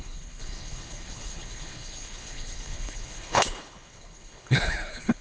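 Golf driver striking a teed ball on a tee shot: one sharp crack about two-thirds of the way in.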